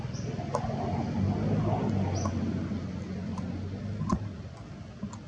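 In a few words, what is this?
animal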